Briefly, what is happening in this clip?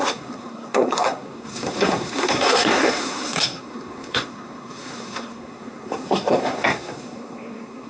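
Kitchen utensils clattering and clinking as they are taken out of a wooden drawer one handful at a time, in an irregular string of knocks.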